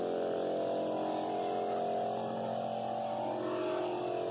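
Drum floor sander running steadily while sanding a hardwood floor, a constant pitched motor hum. Its own dust blower is not working, so a shop vacuum pulls the dust through the hose via a cyclone separator.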